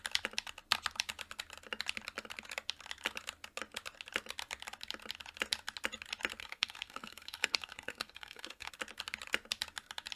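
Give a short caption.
Fast continuous typing on an NK65 Milkshake Edition mechanical keyboard: prelubed NK Silk Yellow linear switches with PBT Cherry-profile keycaps, an aluminum plate and a polycarbonate case. It makes a rapid stream of keystroke clacks.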